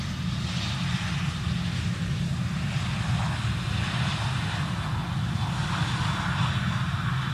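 Airbus A320-211's CFM56 jet engines passing close on the landing roll: a steady low rumble under a hiss that swells a little midway.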